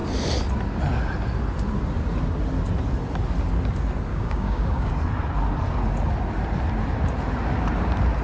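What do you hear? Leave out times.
City street ambience: a steady low rumble of passing traffic.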